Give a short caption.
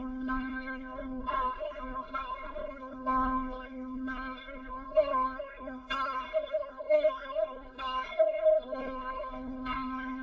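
A large bell tolling, struck again and again in a steady, even rhythm, its ring sustaining between strikes.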